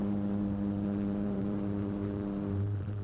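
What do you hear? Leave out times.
Electric motor and propeller of a Parkzone Radian model glider, heard from an onboard camera, running with a steady hum and wind rushing over the airframe.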